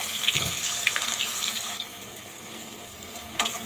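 Sliced onions sizzling in hot oil in a kadhai, loud at first and dying down about halfway through. A spatula knocks against the pan near the end as stirring begins.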